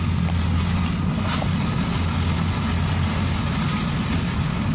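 Yanmar rice combine harvester's engine running steadily as it cuts a paddy of ripe rice, a low even drone with a faint thin whine above it. Two brief faint clicks sound in the first two seconds.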